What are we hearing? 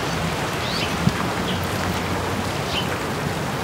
Light Rain with Birds in the background.
rain, birds, light, field-recording, nature